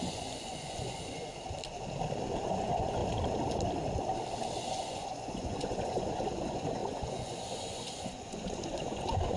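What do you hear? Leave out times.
Scuba exhalation bubbles from a regulator heard underwater.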